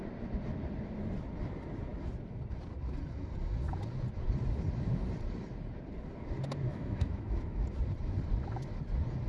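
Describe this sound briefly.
A car driving along a road, heard as a steady low rumble of road, tyre and wind noise with a hiss on top.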